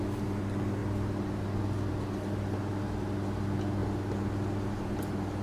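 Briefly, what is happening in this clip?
Steady low machine hum of a fan or air conditioner running, even in level throughout, with a few faint clicks of the marker on the whiteboard.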